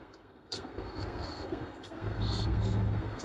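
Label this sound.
chewing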